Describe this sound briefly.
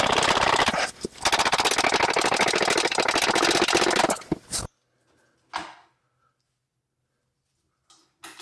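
Hand gear-oil pump on a bottle of automatic transmission fluid being worked steadily, a fast mechanical clattering, as fluid is pumped into the transmission fill hole. It comes in two long stretches.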